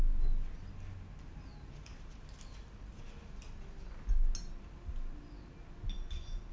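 A dull bump at the start, then light clicks and clinks of a paintbrush and hand working in a plastic watercolour mixing palette and paint tin as paint is picked up. A second bump comes about four seconds in, with sharp clicks just after it and again near the end.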